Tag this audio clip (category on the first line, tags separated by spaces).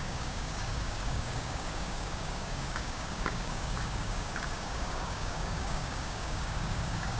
Soundscapes > Nature
natural-soundscape field-recording weather-data soundscape raspberry-pi Dendrophone alice-holt-forest phenological-recording modified-soundscape nature data-to-sound sound-installation artistic-intervention